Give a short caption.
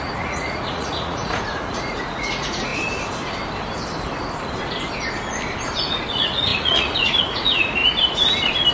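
Indian ringneck (rose-ringed) parakeet calling.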